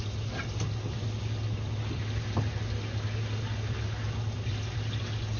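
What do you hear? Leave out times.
Steady hiss of a fine water spray running onto a cutting board over a steady low hum, with a dozen or so short, sharp taps and scrapes of a kitchen knife on the board as cutlassfish is filleted.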